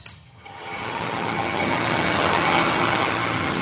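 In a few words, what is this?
train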